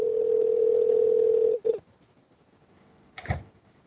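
A telephone line tone: one steady, single-pitched tone held for about two seconds, then cut off. A short click-like noise follows about three and a half seconds in.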